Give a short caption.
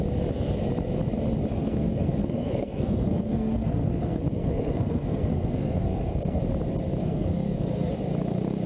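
Dirt bike engine heard close from a helmet-mounted camera while riding, its revs rising and falling with the throttle and gear changes.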